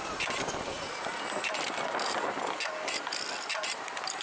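A side-by-side's plow winch tilting the snow plow blade up and letting it back down, a steady whirring hiss broken by several sharp clicks and knocks at uneven intervals.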